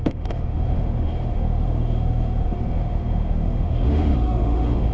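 Kawasaki Z800 inline-four engine running steadily at cruising speed, with two sharp clicks a little under half a second in: the clicking noise the rider hears while riding and puts down to the trailer being towed ahead rather than her own bike.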